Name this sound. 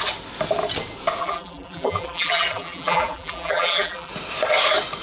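knife chopping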